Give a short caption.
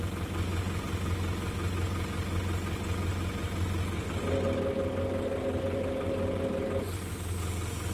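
Crane truck's engine running steadily at idle while its hydraulic crane holds a load.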